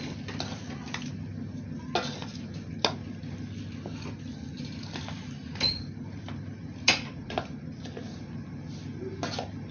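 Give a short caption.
Metal spoon scraping and clinking against a steel platter while stirring ground flaxseed mix, in a few separate knocks.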